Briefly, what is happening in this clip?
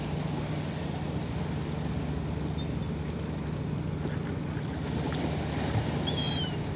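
Gulls giving several short, falling high-pitched calls over a steady wash of wind and water, with a steady low hum underneath.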